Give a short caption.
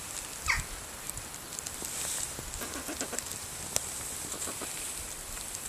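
Backyard hens calling quietly.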